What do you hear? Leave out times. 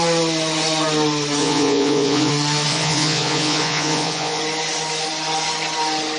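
Electric random orbital sander running on the primed plywood top of a speaker cabinet: a steady motor hum with the scratchy hiss of sandpaper.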